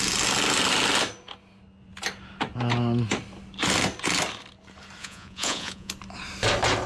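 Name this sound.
impact wrench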